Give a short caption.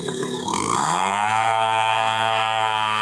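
Stihl 070 two-stroke chainsaw ripping a log lengthwise.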